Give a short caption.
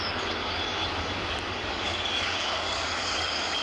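Embraer ERJ regional jet's twin tail-mounted turbofans at take-off power as it rolls, lifts off and climbs out.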